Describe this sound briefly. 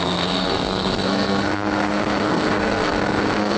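Electric motor and propeller of a Durafly Tundra RC plane running at a steady throttle, heard from a camera mounted on the airframe.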